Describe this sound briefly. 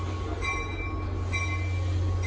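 NJ Transit commuter train arriving slowly cab-car first.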